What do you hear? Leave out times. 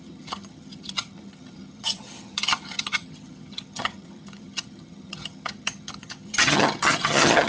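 A flathead steel screwdriver prying and scraping at a PlayStation 2's aluminium heat sink to work it loose: a run of sharp metal clicks and clinks.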